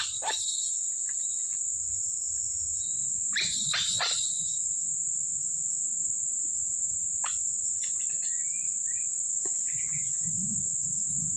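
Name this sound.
waterhen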